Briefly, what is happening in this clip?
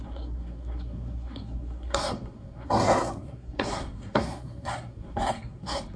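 Close-miked eating sounds: a wooden fork and a wooden spoon scraping and scooping crumbly food across a wooden board, mixed with chewing.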